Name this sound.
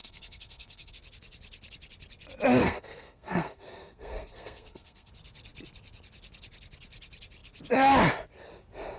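hand drill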